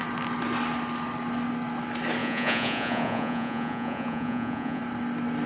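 A steady low hum with a faint high whine above it, as room tone. A brief faint rustling noise comes about two seconds in.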